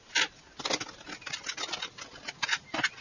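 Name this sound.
power drill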